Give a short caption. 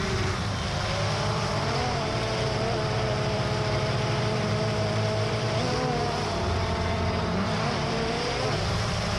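DJI Phantom 2 quadcopter's four electric motors and propellers whining, heard up close from on board.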